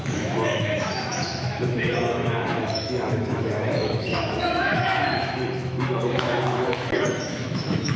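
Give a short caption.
Live basketball game sound in a gym: a ball bouncing on the hardwood court under the indistinct voices of players calling out, in a reverberant hall.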